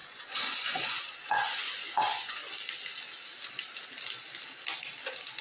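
Omelette eggs sizzling in an oiled ceramic non-stick frying pan as they are turned with a wooden spoon and silicone spatula, with a steady high hiss. Two sharp knocks of the utensils against the pan stand out, about a second and a half and two seconds in.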